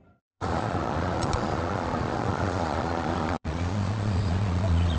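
Steady outdoor traffic noise, a broad hiss with a low rumble of road vehicles. It breaks off briefly a little past halfway, then returns with a stronger low engine hum.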